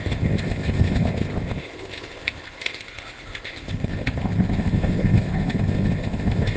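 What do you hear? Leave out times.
Scuba breathing through a regulator underwater.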